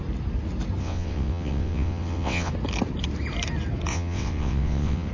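Kittens crunching dry cat kibble from a plastic tray: quick, irregular crunches and clicks, busiest about two to four seconds in, over a low steady rumble.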